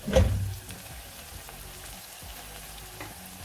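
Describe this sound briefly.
Sliced onions frying in oil in stainless-steel pans, sizzling steadily while a spoon stirs them.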